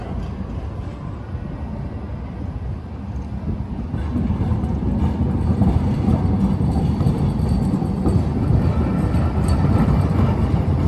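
Tram running on street track: a steady low rumble that grows louder about four seconds in.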